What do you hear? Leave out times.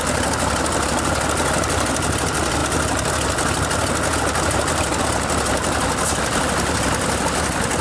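BMW Brutus's vintage BMW V12 aero engine starting.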